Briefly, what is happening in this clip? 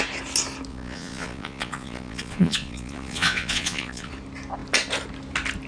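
Close-up eating sounds of people eating snail curry and rice by hand: fingers working rice against plates, chewing and smacking, with many short irregular clicks and small clatters. A faint low hum runs underneath.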